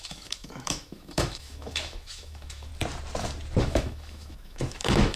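Cardboard shipping box being torn open by hand: a string of irregular crackling, tearing and scraping sounds as the flaps are pulled apart and folded back, the loudest a little after four and a half seconds in.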